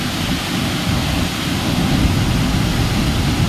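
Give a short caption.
Waterfall and white-water rapids rushing through a rocky gorge: a steady roar with a deep rumble underneath.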